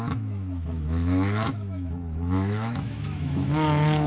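Rally car engine running hard: its pitch dips and climbs twice, each dip marked by a sharp crack, then rises steadily as the car accelerates.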